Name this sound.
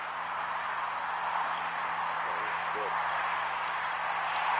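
ambience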